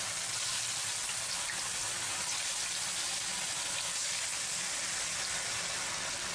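Hot oil in a frying pan sizzling in a steady, dense hiss as cornflour-and-flour-coated chicken and potato sticks are lowered into it one after another to deep-fry.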